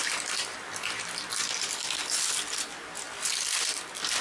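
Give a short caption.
Thin clear plastic bag crinkling and crackling in the hands as it is opened and a silicone wristband is pulled out.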